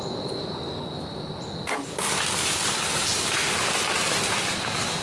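A bow shot at a deer: two sharp cracks about a third of a second apart, the bowstring's release and the arrow's hit, about one and a half seconds in. A steady high insect drone lies under it, and a rustling, crackling noise follows the shot.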